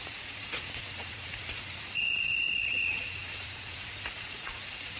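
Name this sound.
rain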